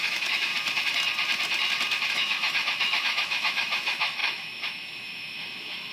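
Tsunami sound decoder in an HO-scale Athearn Genesis 4-8-4 steam locomotive playing steam exhaust chuffs in a fast, even rhythm through its small onboard speaker as the engine is given speed. The chuffing cuts off abruptly about four seconds in, leaving a faint steady hiss.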